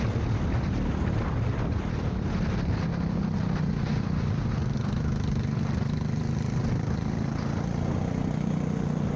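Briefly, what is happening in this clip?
Go-kart engine running flat out, heard from the driver's seat, its note wavering slightly up and down as the kart goes through corners, over a steady rush of wind and track noise.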